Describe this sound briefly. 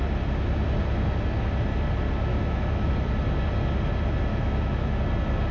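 Helicopter in flight heard from inside the cabin: a steady, loud low drone from the rotor and engine, with a thin steady whine above it.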